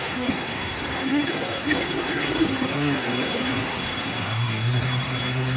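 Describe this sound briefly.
Soft, indistinct voices murmuring over a steady hiss of rain.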